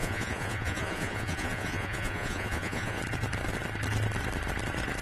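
Kubota B1600 compact tractor's diesel engine idling steadily with a light rattle, rising briefly about three and a half seconds in.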